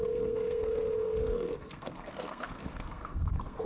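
Phone ringback tone heard over a speakerphone: a steady mid-pitched beep of about two seconds, a pause of about two seconds, then the next beep near the end. Faint water and kayak noise lies underneath, with a low knock about three and a half seconds in.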